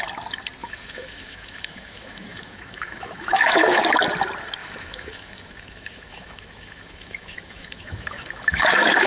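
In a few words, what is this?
aquarium water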